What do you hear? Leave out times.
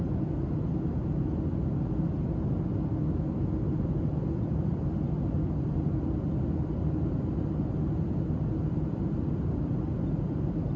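Steady cabin noise inside a Boeing 737-700 on approach: a low, even rumble of its CFM56-7B turbofan engines and rushing airflow, heard from a window seat beside the engine.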